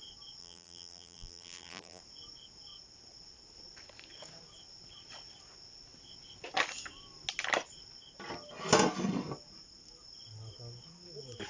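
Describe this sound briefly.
Crickets chirping.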